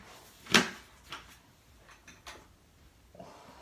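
A few sharp knocks and clicks of things being handled and set down on a workbench, the loudest about a second in, then a short soft rustle near the end.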